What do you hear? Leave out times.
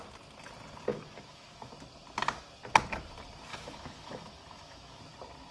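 Hot water running from a water purifier's tap into a thin plastic bag, with the plastic crinkling now and then.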